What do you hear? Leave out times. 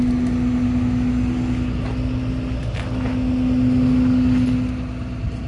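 Flatbed tow truck's winch running with a steady hum as it pulls the car up the bed.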